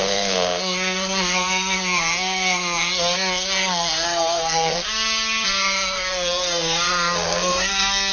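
Dremel rotary tool with a sanding drum running at speed while sanding out the gauge holes of an A-pillar gauge pod. Its steady whine wavers in pitch as the bit bears on the edge, and briefly rises in pitch near the middle when the load eases.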